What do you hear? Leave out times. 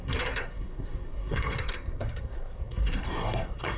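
A handful of sharp knocks and clacks on an aluminium ladder and wooden boards as someone climbs up into a loft, over a steady low rumble of camera handling.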